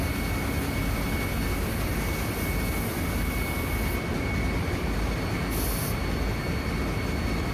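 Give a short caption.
Steady, loud machinery noise of a ship's engine room running.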